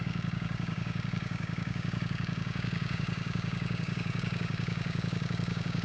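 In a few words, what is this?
motorcycle engine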